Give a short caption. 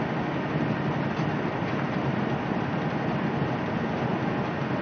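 Semi-truck cruising at highway speed, heard from inside the cab: a steady drone of the diesel engine mixed with tyre and road noise.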